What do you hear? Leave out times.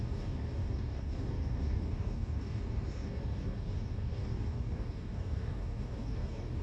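Steady low rumble inside a moving car's cabin: engine and tyre noise while driving along a snow-covered road.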